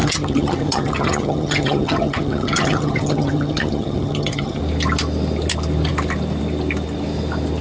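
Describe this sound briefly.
Water lapping and slapping against a small fishing boat's hull in irregular splashes, over a steady low hum from the boat's engine.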